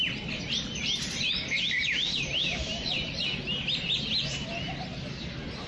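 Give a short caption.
Several small birds chirping, with quick series of short high chirps coming in clusters and brief lulls between, over a faint low steady hum.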